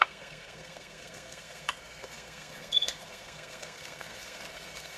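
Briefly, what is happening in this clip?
Diced peppers, onions and sliced sausage sautéing in a pan: a faint, steady sizzle with light crackling.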